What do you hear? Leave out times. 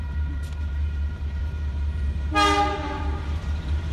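DA-class diesel-electric locomotive approaching, its engine rumble growing steadily louder as it draws level.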